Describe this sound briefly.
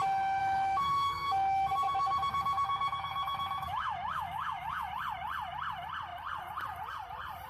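Police patrol car sirens sounding as the cars pass: long rising-and-falling wails switch to rapid yelps and back.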